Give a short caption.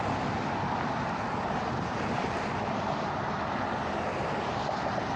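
Steady noise of car traffic passing on the bridge roadway beside the sidewalk, with no single event standing out.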